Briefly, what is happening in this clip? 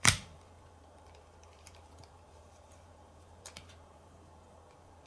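K'nex plastic rods and connectors clicking and snapping together as pieces are fitted.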